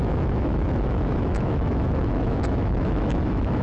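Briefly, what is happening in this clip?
Airbus A320 cabin noise on approach: a steady, loud rush of engine and airflow sound, overdriven on the microphone, with scattered crackles.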